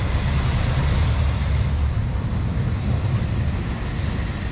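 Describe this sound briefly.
Technical Park family roller coaster train running on its steel track.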